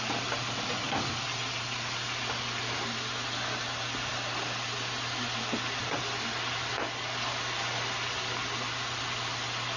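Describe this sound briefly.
Vegetables sizzling in a stainless steel pan as they are stir-fried, over a steady low hum, with a few sharp knocks of the spatula against the pan.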